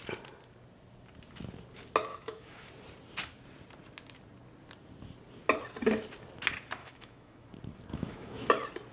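Metal offset spatula clicking and scraping against a parchment-lined metal sheet pan in short, scattered strokes a second or two apart, as it swipes soft meringue up the sides of a pavlova shell.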